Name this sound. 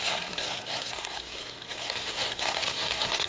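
broom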